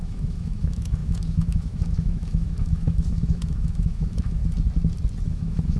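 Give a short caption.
Wood fire in a fireplace crackling, with irregular sharp pops and snaps over a steady low rumble of the flames.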